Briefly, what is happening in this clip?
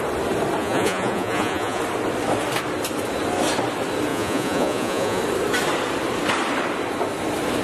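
Hidden-joint roof panel roll forming machine running, its steel forming rollers driven in a steady mechanical clatter with a constant hum and occasional clicks.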